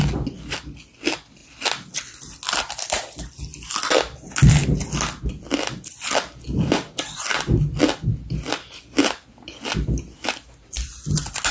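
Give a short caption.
A person biting and chewing hard charcoal close to the microphone: a steady run of sharp, irregular crunches.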